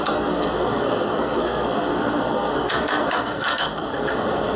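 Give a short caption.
Steady hiss of room noise.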